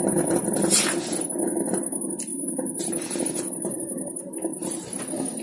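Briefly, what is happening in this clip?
Beyblade Burst Zillion Zeus spinning top whirring steadily on a wooden tabletop after its launch, slowly fading as it loses speed.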